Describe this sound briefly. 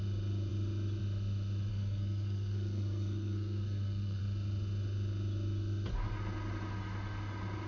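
Myford lathe running steadily with its chuck spinning: a steady hum with a slow, regular throb.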